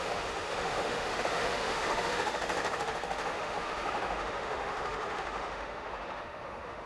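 Amtrak Surfliner passenger train passing at speed, its coaches rolling by with a dense rush of wheel and rail noise and fast clicking of wheels over the rails. The noise dies down over the last couple of seconds as the train goes past.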